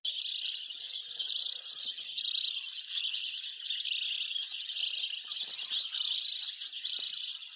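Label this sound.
budgerigar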